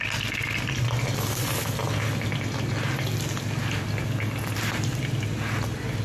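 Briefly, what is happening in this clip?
Ghee-brushed keema paratha sizzling steadily on a hot tawa, with a low hum underneath. A metal spatula scrapes and taps against the pan as the paratha is pressed and pushed around.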